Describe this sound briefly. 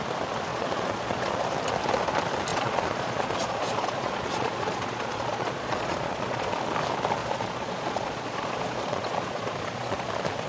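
Steady rain falling on wet gravel, a dense even patter of drops.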